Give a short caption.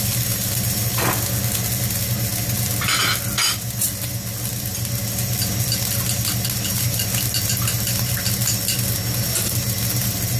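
Fried rice sizzling in a nonstick wok as a spatula stirs and scrapes through it.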